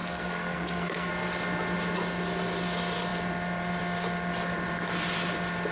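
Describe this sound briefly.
A machine's motor running steadily with a low hum. A few sharp knocks or clatters sound over it.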